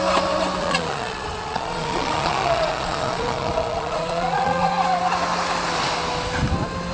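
Brushless electric motor of an RC speedboat whining at speed. Its pitch drops about half a second in and then holds steady, with a second whine wavering above it, over wind and wave noise.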